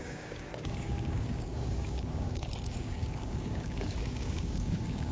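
Low rumble of water around a bass boat's hull, getting louder about a second in, with a faint steady hum.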